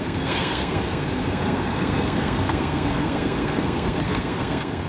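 Steady low rumble of cabin noise inside an Embraer E190 moving on the ground, its two GE CF34-10E turbofan engines running at low power. A short hiss comes about half a second in.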